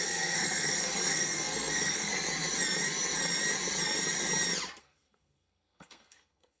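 KitchenAid 13-cup food processor running steadily as it mixes pie crust dough, switching off about four and a half seconds in and briefly spinning down. A few faint clicks follow.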